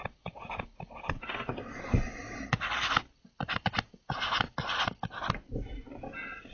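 Stylus writing by hand on a tablet screen: quiet, irregular short scratches and taps as letters and numbers are drawn.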